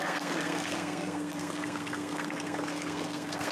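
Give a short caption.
A motorboat engine humming steadily over a constant wash of wind and water.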